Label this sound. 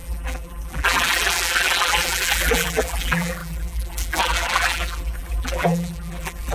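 water splashing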